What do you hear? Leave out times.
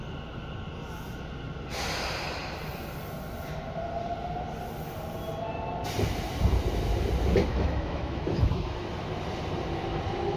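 Tobu 9050 series electric train heard from on board, running through a subway tunnel: a steady rumble of wheels on rail with the traction motors' whine gliding up and down in pitch.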